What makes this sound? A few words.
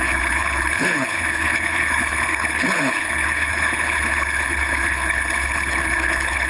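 motorcycle engine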